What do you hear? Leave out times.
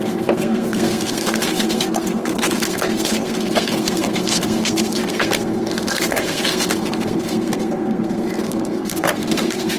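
Padded paper mailer and its packing being opened by hand: bubble wrap and clear plastic bags crinkling and rustling, with scattered clicks and scrapes. A steady low hum runs underneath.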